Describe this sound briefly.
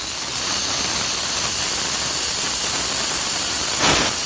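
Propane hissing hard out of a 40 lb cylinder's fixed liquid-level vent, opened with a screwdriver while the tank fills, to bleed off air the owner believes is trapped in the tank.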